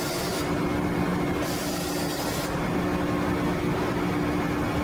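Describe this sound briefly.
Steel strip processing line machinery at the coil-joining welder.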